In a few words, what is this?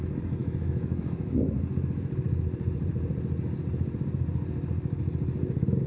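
motorcycle engine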